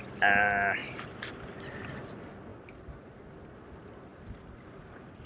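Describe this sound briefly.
Water lapping and trickling among the rocks of a jetty.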